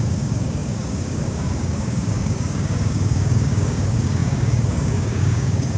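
Steady low rumbling background noise, with no distinct animal calls.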